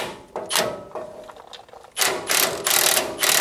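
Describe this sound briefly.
Cordless impact wrench on a long extension run in a series of short bursts.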